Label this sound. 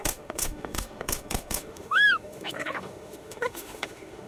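nail gun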